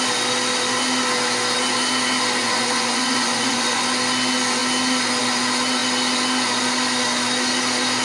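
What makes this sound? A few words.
food processor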